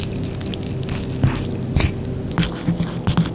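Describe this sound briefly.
Wooden spoon stirring shaved strawberry chocolate in a ceramic bowl, scraping and clicking against the bowl in an irregular run of small sounds.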